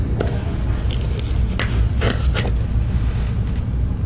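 Baseball trading cards being handled and a card slid into a clear plastic holder: faint scrapes and rustles of card stock against plastic, with one sharp click a little under two seconds in.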